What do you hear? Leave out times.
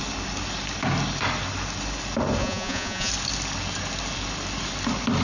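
Pakora batter deep-frying in hot oil in a wok: a steady sizzle. A few sharp knocks stand out as more spoonfuls of batter go into the pan.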